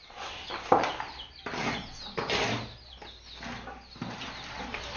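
Dry straw rustling and a bamboo basket scraping over a packed earth floor as litter is swept up, in several short bursts, with small birds chirping.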